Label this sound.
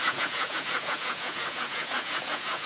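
hand saw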